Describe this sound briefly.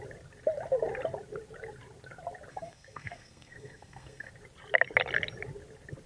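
Muffled water sounds picked up through an action camera's waterproof case as it is dipped under the surface.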